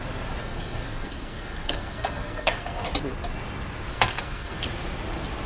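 Motorcycle engine running with a steady low note, broken by a few sharp clicks and knocks.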